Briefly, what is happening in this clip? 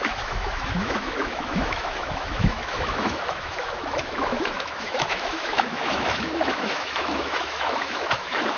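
Steady rushing of a fast-flowing, swollen river, full of small crackling splashes.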